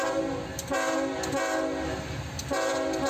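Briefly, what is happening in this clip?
Horn of a Kansas City Southern de México GE ES44AC freight locomotive played as a horn show.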